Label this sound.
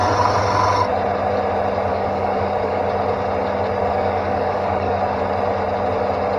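disc sander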